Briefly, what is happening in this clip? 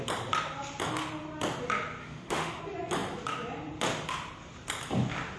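Table tennis rally.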